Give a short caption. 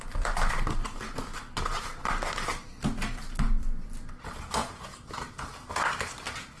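Cardboard trading-card box being opened and its foil packs taken out and set down: irregular crinkling, scraping and light knocks.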